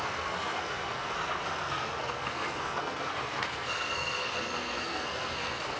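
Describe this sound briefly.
Military vehicle convoy: a loud, steady rumble of engines with rattling, heard from on board a moving truck.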